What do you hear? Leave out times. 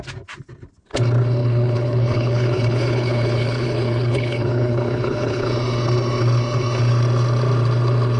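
Scattered metal clinks and knocks of parts and hand tools being handled.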